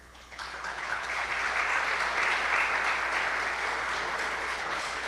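An audience applauding. The clapping starts about half a second in, builds to a steady level and cuts off suddenly at the end.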